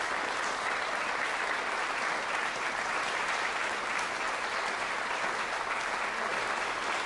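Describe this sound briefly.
Audience applauding steadily and without a break.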